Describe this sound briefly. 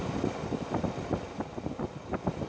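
Outdoor unit of a 2012 Rheem 4-ton heat pump running in cooling mode.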